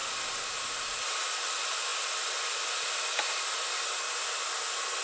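Steady, even hiss with no tool cutting; the deepest part of the sound drops away about half a second in.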